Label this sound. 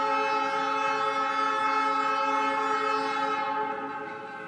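train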